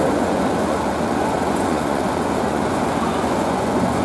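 A steady, even rushing noise with no words over it.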